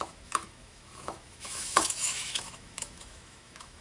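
Steel ruler and metal-tipped scoring stylus clicking and tapping as they are set down and shifted on cardstock, with a short scratchy scrape about two seconds in as the stylus is drawn along the ruler to score a fold line in the card.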